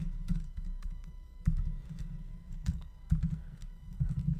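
Typing on a computer keyboard: irregular keystrokes, each a sharp click with a dull low thud.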